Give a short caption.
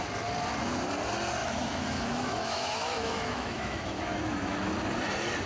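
Winged sprint cars' V8 engines running on a dirt oval during pace laps behind the pace car, revs rising and falling.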